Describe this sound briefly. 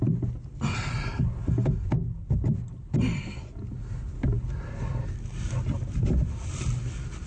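Handling noise of a replacement heater blower motor being twisted and worked into its plastic housing under a Jeep TJ dash: plastic scraping, knocking and clicking over a low rumble, with a few louder scuffing bursts.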